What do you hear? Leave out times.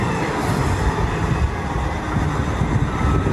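Caterpillar 990 wheel loader's diesel engine running hard as it tips a bucket of coal into a truck's trailer, a loud, steady rumble of engine and machinery.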